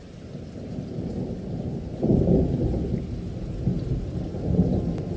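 Thunder rumbling, fading in, with louder rolls about two and four and a half seconds in.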